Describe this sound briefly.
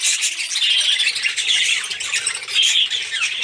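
A flock of lutino and albino budgerigars chattering, with constant overlapping chirps and squawks.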